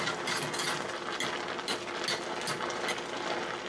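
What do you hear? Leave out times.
A metal fork stirring angel hair pasta in a stainless steel pot of boiling broth, clicking and scraping against the pot's sides and bottom in quick, irregular taps.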